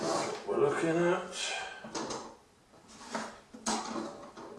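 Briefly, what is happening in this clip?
Wooden model-aircraft wing ribs being picked up, slid and set down on a wooden building board.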